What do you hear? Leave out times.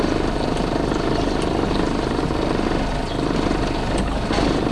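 Yamaha outboard motor running slowly at low revs, a steady low drone.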